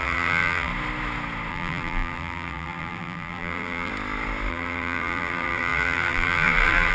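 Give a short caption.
Enduro dirt-bike engine, close to the microphone, revving up and falling back again and again as the rider accelerates and eases off over a rough dirt trail. A few sharp knocks cut through.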